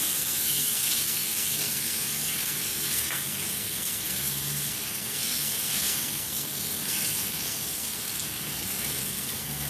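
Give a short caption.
Salmon steak sizzling in hot oil in a cast-iron skillet: a steady frying hiss that slowly dies down.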